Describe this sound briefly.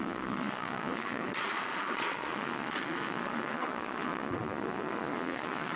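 Ice hockey play on the rink.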